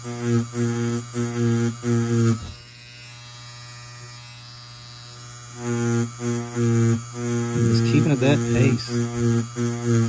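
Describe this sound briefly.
Tattoo machine buzzing as the needle is worked in a pendulum shading motion.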